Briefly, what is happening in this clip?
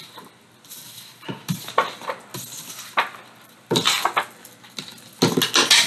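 Beaded bracelets and a metal watch band clinking against each other and the desk as a hand shuffles and handles oracle cards: scattered light clicks and clinks, with a couple of brief shuffling rustles.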